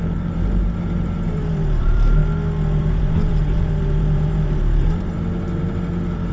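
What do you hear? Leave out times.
Backhoe's diesel engine working under digging load, its pitch sagging and recovering again and again.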